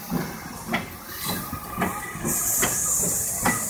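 Saddle-tank steam locomotive Agecroft No. 1 working slowly past, its exhaust beats coming a little under two a second. A loud steam hiss starts about halfway through and lasts over a second.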